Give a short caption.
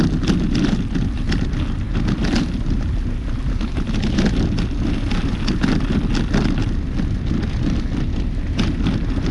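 Wind rumbling on the microphone of a moving bicycle, with frequent small clicks and crunches from the tyres rolling over a dirt path.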